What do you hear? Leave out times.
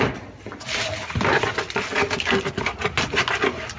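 Hands unpacking a boxed tuning kit: plastic bags rustling, cable harnesses and plug connectors clicking and clattering against each other and the cardboard box.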